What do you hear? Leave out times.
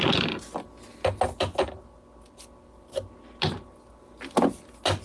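Cast aluminium ingots clinking and clattering against each other as they are handled, in irregular metallic knocks, some ringing briefly, with a few longer rattling clusters.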